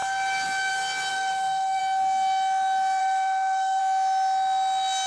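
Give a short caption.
Federal Signal 2001-130 rotating outdoor warning siren sounding a steady single tone at full speed, its pitch held level. The loudness swells and dips gently as the turning horn sweeps past.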